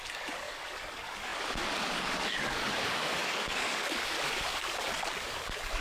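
Small sea waves washing and gurgling over a rocky ledge, the wash swelling about two seconds in, with a few sharp knocks scattered through.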